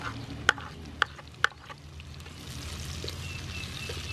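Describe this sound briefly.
Chopped green onion sizzling in hot soybean oil in a frying pan.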